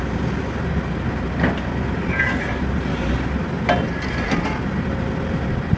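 Excavator diesel engine running steadily, with a few sharp metallic knocks about one and a half, four and four and a half seconds in and a brief squeak near the middle.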